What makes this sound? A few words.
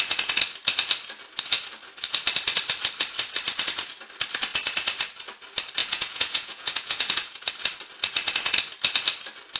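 clicking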